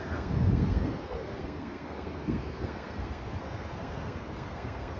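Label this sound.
ocean waves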